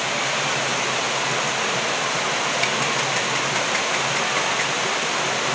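Heavy rain pouring down, mixed with rushing floodwater: a steady, even hiss.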